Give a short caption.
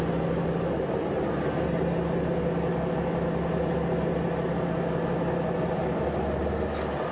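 A fishing boat's engine running steadily on board, a constant loud mechanical drone with a steady hum and a fast low pulsing.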